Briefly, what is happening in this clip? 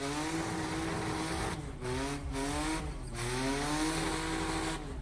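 A car doing smoky donuts.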